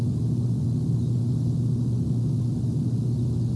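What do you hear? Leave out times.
Steady low rumble with a constant hum, as picked up by an outdoor live nest-cam microphone.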